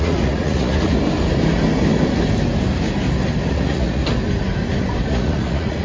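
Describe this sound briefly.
A freight train's cars (covered hoppers, boxcars) rolling past: a steady rumble of steel wheels on rail.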